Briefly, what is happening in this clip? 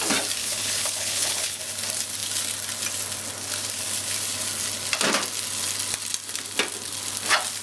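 Salmon and sliced potatoes sizzling steadily in a nonstick frying pan while being stir-fried with wooden chopsticks, with a handful of short knocks and scrapes of the chopsticks against the pan.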